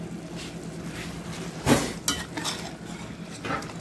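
Metal ladle clinking and scraping against a stainless steel pot while scooping boiled penne out of its cooking water: a few light clinks and one louder knock about two seconds in, over a steady low hum.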